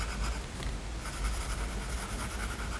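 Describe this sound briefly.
Graphite pencil shading on diary paper.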